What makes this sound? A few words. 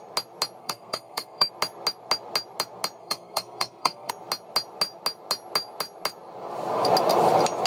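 hammer and anvil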